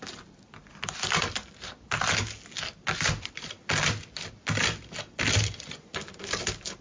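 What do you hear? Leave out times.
Dried, crusted 'iceberg' slime crackling and crunching as fingers press and break its crust: dense runs of sharp crackles.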